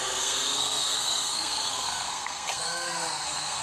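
Syma X8W quadcopter's four small brushed motors and propellers whining steadily in flight, the pitch rising and falling as the throttle changes.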